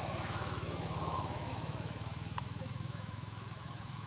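A steady low engine rumble with a fast, even pulse, under a constant high-pitched whine. Faint voices are heard in the first second or so, and a single click comes about halfway through.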